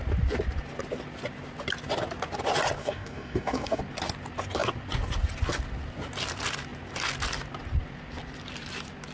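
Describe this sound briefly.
Hands handling and opening a taped cardboard shipping box: irregular scrapes, taps and rustles of cardboard and packing tape, with a few low thumps.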